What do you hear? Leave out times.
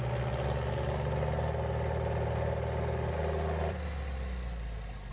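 Belarus 892 tractor's four-cylinder turbodiesel running hard under load.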